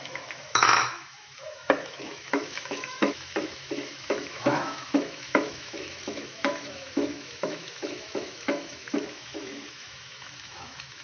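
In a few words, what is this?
frying garlic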